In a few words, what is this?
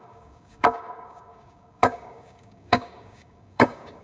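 hatchet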